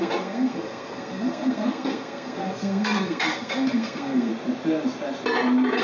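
Dishes and utensils clinking in a kitchen: two sharp clinks about three seconds in and a quick run of them near the end, over ongoing conversation.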